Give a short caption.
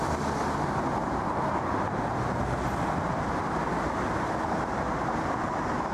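Loud, steady traffic noise of a busy city street, with heavy vehicles running and passing.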